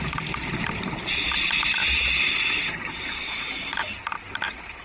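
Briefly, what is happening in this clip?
Underwater scuba diving sounds.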